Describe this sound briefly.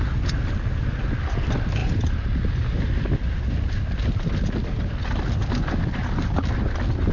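Wind rushing over an action camera's microphone while riding a mountain bike on a dirt trail, with tyres rolling over dirt and rocks and frequent small clicks and rattles from the bike.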